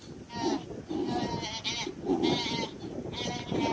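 Wildebeest calf bleating in distress: a series of high, wavering cries, each about half a second long. These are the calls of an injured calf caught by a leopard.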